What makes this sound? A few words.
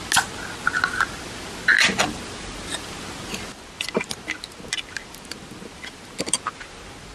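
pull-tab can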